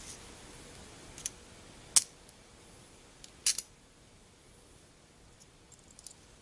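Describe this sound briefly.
Small metal parts handled in the fingers: a steel screw and an aluminium arm clicking and tapping together.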